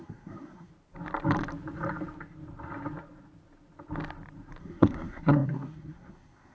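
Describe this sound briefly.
Water splashing against a small sailing dinghy's hull, with several sharp knocks and thumps on the hull as a person climbs over the side.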